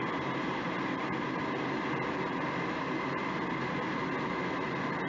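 Goodman 80% furnace's draft inducer motor running with a steady hum during the igniter warm-up, before the gas valve opens and the burners light.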